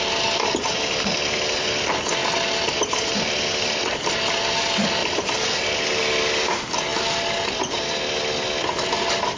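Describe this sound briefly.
Motorised pop-up cat toy running: a steady whir from its small motor and gears inside the plastic dome.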